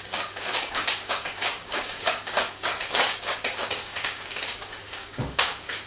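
Pepper mill grinding peppercorns, a quick run of dry crackling clicks from the turning grinder, then a single louder knock about four and a half seconds in.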